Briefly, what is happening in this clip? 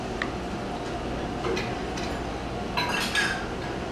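Metal chopsticks clinking against a serving plate as pieces of sundae are picked up.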